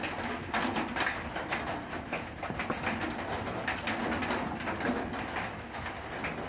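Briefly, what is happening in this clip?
Birds calling steadily in the background, with cooing, mixed with light taps of a knife on a cutting board.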